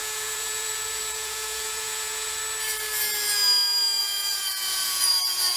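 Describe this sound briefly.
Dremel rotary tool with a diamond cut-off disc spinning up to a steady high whine.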